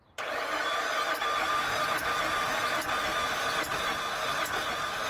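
Starter cranking the 2008 Saab 9-3 Aero's 2.8-litre turbo V6 with the starter relay jumped from the battery. It starts suddenly about half a second in, runs steadily for about five seconds without the engine catching, and stops near the end.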